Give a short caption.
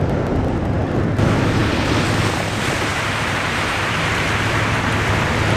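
Steady low drone of a passing, fully loaded river cargo ship, with the wash of its wake surging onto the shore.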